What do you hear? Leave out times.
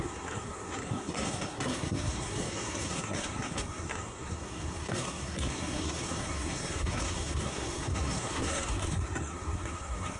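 Rail bike's steel wheels rolling along the railway track: a steady rumble broken by frequent sharp clicks and knocks at irregular intervals.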